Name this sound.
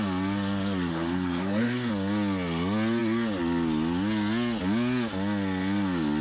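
dirt bike engine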